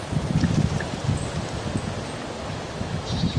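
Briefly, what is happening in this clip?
Outdoor woodland ambience: a steady hiss of breeze and rustling leaves.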